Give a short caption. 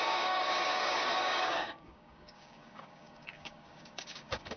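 Small metal lathe running steadily while boring a cast iron piston ring blank.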